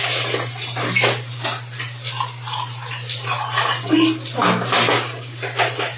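Hot water pouring from a vacuum flask into a mug, a steady splashing trickle that dissolves the Milo powder and sugar. A few light knocks of handling come through, the loudest around four and a half seconds in.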